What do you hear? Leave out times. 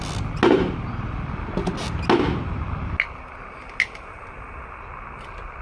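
Sharp taps and clicks of hard PVC model parts being handled by hand, four distinct knocks.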